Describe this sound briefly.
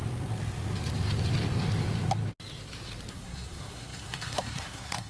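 Hands crumbling dry, gritty sand-cement over a low rumble.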